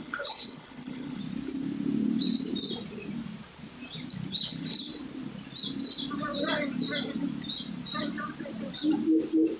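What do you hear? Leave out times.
Steady, high-pitched drone of insects in riverside vegetation.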